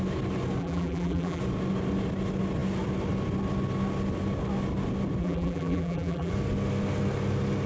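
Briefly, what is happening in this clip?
Motorboat engine running steadily at a constant pitch, with an even rushing noise over it.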